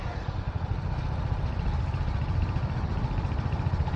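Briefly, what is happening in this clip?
Motorcycle under way on a road: engine running steadily under a heavy low rumble of riding noise, loud enough to drown out the rider's voice.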